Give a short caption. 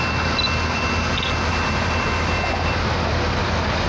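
BNSF diesel locomotive running at low throttle: a steady, deep engine rumble.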